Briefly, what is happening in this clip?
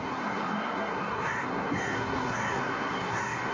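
Miniature steam locomotive whistle giving several short toots.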